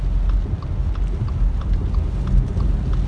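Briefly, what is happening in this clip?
Car driving on a rain-soaked road, heard from inside the cabin: a steady low rumble of road and tyre noise with rain.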